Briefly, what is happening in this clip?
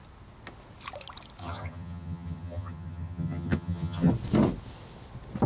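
Hooked trout splashing at the surface beside a small boat.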